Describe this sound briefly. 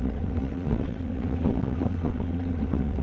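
Mini excavator's diesel engine and hydraulics running steadily under digging load, heard from inside the cab as the bucket digs out a ditch. The engine note swells now and then, and there are occasional sharp clunks from the bucket and arm.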